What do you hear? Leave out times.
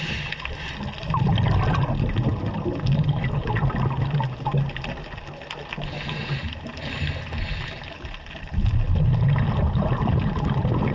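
Scuba diver breathing through a regulator underwater: a short hiss on each inhale.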